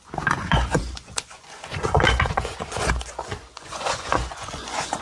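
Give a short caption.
Footsteps crunching and scuffing on gritty, rocky ground, uneven steps with small clicks of stone.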